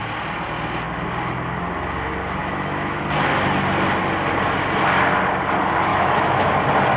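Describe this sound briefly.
Mobile wood chipper's 41 hp petrol engine running steadily while branches are fed in and chipped.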